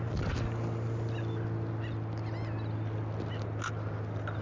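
A steady low hum runs throughout, with faint high chirps in the middle. A knock comes about half a second in and a sharp click just before four seconds.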